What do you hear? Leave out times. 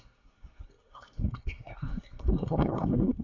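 Tennis ball bouncing on a hard court and struck by racket strings: a series of sharp pops.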